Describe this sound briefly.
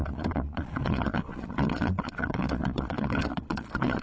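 A person running on dry dirt and through dead grass: quick, irregular footfalls with gear rattling and brushing.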